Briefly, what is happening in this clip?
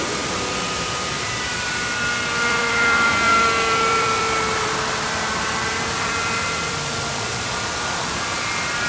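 GMP King Cobra radio-controlled helicopter in flight, its two-stroke glow engine and rotor running with a whine that rises and falls in pitch as it manoeuvres.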